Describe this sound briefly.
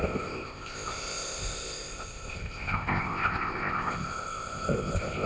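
Muffled underwater sound through a camera housing.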